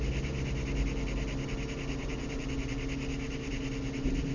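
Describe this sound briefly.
Coloured pencil rubbing on paper in short back-and-forth shading strokes.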